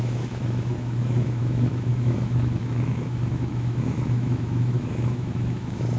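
Tabby cat purring steadily, close up.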